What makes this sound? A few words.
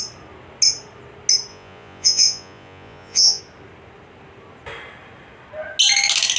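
lovebird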